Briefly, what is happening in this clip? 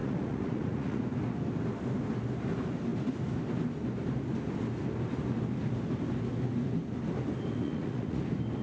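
New York City subway train pulling into a station along the platform: steady rumble of wheels and running gear on the rails.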